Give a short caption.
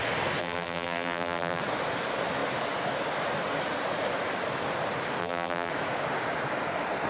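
A small forest creek running over rocks between snowy banks: a steady, even rushing of water.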